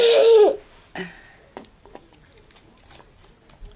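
A young girl laughing out loud in a high-pitched burst for under a second at the start, followed by a short softer vocal sound and then faint scattered clicks.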